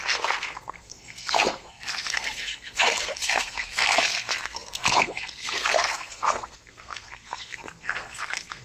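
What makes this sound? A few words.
water splashing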